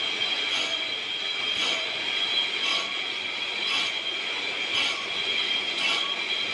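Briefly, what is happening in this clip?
Tool-post grinder on a lathe grinding an injection-molding machine screw, metal on an abrasive wheel.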